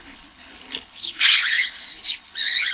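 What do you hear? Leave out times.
Birds calling.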